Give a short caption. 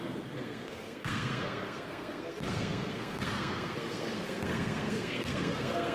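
Basketball being dribbled on a sports hall floor.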